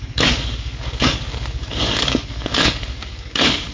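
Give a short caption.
A machete chopping through undergrowth stems.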